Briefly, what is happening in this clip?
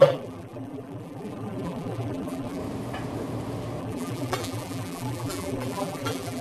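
Fried rice sizzling on a hot teppanyaki griddle while a metal spatula clacks and scrapes on the steel plate.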